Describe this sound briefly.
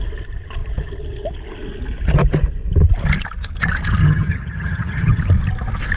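Water sloshing and splashing around a waterproof camera at the surface, muffled while it is under water, over a steady low rumble.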